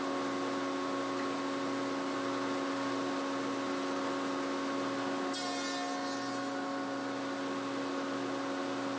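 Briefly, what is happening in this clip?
Spindle shaper running steadily, with three short bursts of cutting noise spread through as door rail ends on a coping sled are fed past the cutter to cut the cope profile.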